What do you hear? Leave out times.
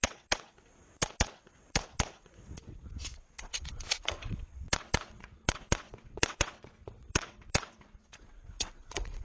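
CZ SP-01 Shadow Target 9mm pistol firing a rapid stage string.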